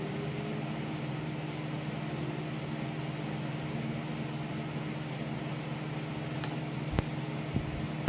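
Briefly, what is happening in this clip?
Steady hum and fan whir of a running computer.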